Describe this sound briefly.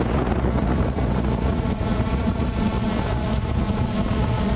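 Electric motors and propellers of a remote-controlled multirotor drone running steadily, heard from on board as a pitched hum.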